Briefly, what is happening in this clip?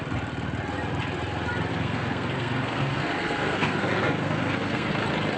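Small motorcycle engine running while riding along a street, the engine sound swelling and easing several times with the throttle over a steady rush of road and wind noise.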